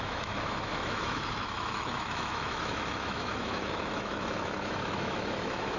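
The engine of a large 22-foot box moving truck, idling steadily.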